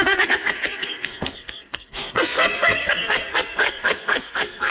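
A person laughing hard in rapid high-pitched bursts, several a second, in two long runs with a short break about one and a half seconds in.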